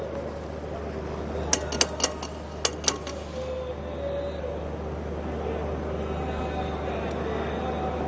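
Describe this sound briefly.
Stadium pitch-side ambience with no crowd: a steady low hum and faint distant players' voices.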